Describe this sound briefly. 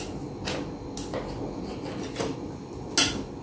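Light clicks and taps of a ceramic bowl and a knife on a countertop as a flour tortilla is cut into rounds around the bowl. About six separate taps.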